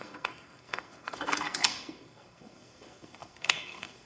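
Light, scattered clicks and rattles of hands handling plastic wiring connectors and parts in a pickup's engine bay, with a busier patch about one and a half seconds in and a single sharper click about three and a half seconds in.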